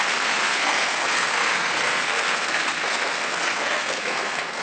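Live audience applauding a comedian's punchline, a dense, steady clapping.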